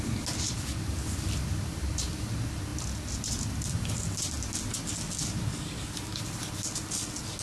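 Soft irregular scratching and small ticks of a length of wire being threaded down inside a squirrel's tail skin, the wire and fingers rubbing on skin and fur.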